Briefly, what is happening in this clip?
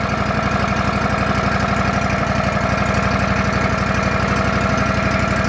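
Wood-Mizer LX150 band sawmill's engine running steadily as the power feed drives the saw head forward.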